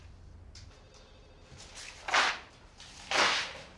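Pages of a printed paper document being flipped: two brief rustling swishes about a second apart.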